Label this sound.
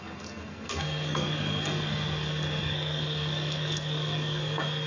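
lathe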